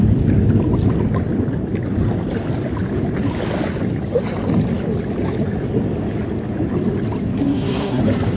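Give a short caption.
Water rushing and splashing along the hull of a small Magnum 422 sailboat under way in choppy, current-churned sea, with wind buffeting the microphone.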